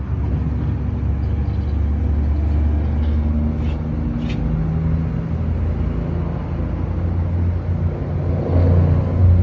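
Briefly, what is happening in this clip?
Hobart LXeR undercounter commercial dishwasher running a cycle.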